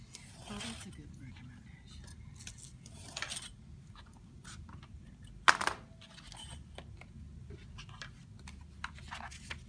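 A craft knife drawn through binder's board along a steel ruler in a few short scraping strokes, several passes needed because the board is tough to cut. A single sharp knock a little past the middle as the board or ruler is handled.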